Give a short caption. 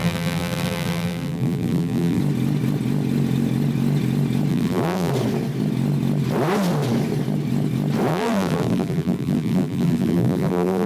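2007 Yamaha YZF-R1's 998 cc inline-four breathing through its standard twin under-seat silencers.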